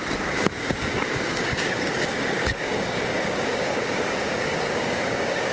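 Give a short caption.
Barron Falls in full flood: a loud, steady rush of floodwater pouring over the falls and churning through the gorge.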